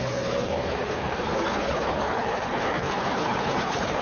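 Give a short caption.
Cars passing one after another along a street, a steady wash of engine and tyre noise.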